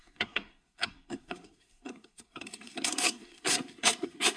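Socket ratchet on an extension being worked back and forth to loosen a bolt, each back-swing giving a short rasp of pawl clicks. The strokes come a few per second, faster and louder in the second half.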